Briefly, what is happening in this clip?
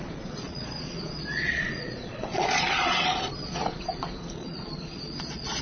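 Waterproof 400-grit sandpaper scraping back and forth quickly over a Yamaha RX100 engine side cover, wet sanding the old finish off before buffing.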